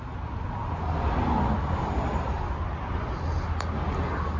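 Steady outdoor background rumble and hiss, growing a little louder about one and a half seconds in, with one sharp click about three and a half seconds in.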